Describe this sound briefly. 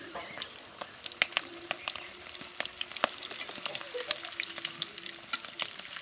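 Battered chicken pieces deep-frying in hot refined vegetable oil in a steel kadai: a steady sizzle full of sharp crackling pops, with a slotted spoon moving the pieces.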